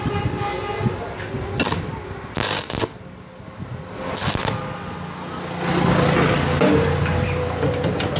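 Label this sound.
arc welder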